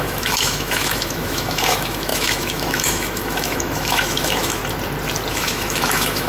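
Wet, irregular squishing and clicking of bare hands rubbing a lemon-juice masala marinade into raw prawns in a glass bowl.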